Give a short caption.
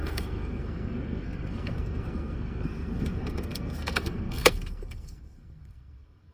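Skoda Superb 2.0 TDI diesel engine idling.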